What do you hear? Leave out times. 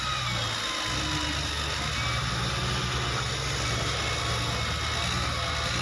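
Diesel engine of a wheel loader with a log grapple, revving up and down as it works, with a high whine that rises and falls with the engine speed.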